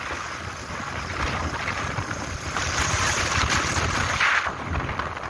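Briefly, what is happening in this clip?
Wind rushing over a phone's microphone on a moving motorcycle: a rough, gusty rumble that swells and fades, with the motorcycle's road and engine noise beneath.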